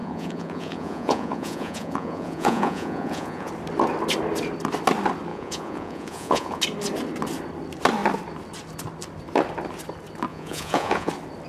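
Tennis rally on a hard court: a string of sharp pops from racket strings hitting the ball and the ball bouncing, roughly one every second or so.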